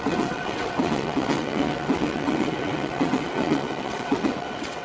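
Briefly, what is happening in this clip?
Japanese level-crossing warning bell ringing its steady 'kan-kan' while a Meitetsu train runs over the crossing, its wheels clacking over the rail joints.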